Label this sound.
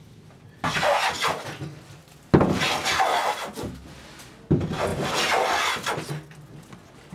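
hand plane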